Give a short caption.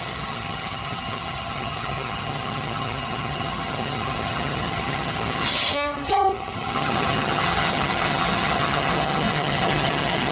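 Diesel train led by Class 50 locomotive 50015 'Valiant', its English Electric 16-cylinder engine growing steadily louder as it approaches.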